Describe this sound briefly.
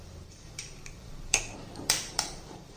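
An egg being broken open by hand over a glass bowl: a few sharp clicks and cracks of eggshell as it is pulled apart.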